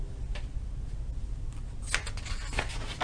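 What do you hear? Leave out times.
Sheets of paper being handled.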